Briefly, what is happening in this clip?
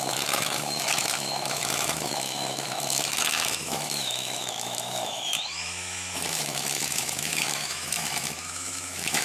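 Brush cutter running at speed, its high whine rising and falling.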